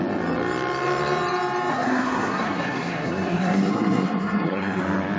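Two motocross bikes revving hard over a jump close together, engine pitch rising and falling as the riders blip the throttle, held high for a second or two in the middle.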